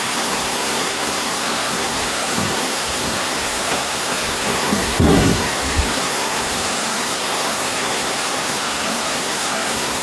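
A steady hiss with one loud thump on the plank deck about five seconds in, as the painter steps down from the paint bucket she was standing on. A lighter knock follows just under a second later.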